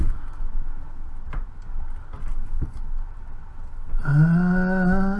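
Handling noise from a plastic statue and lightsaber blade being fitted together, with a few faint clicks. Then, about three and a half seconds in, a man holds a long wordless hesitation sound at one steady pitch for about a second and a half.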